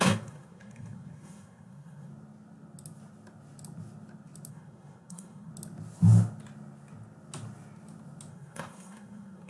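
Sparse keystrokes and clicks on a computer keyboard, with two louder knocks, one right at the start and one about six seconds in, over a faint steady low hum.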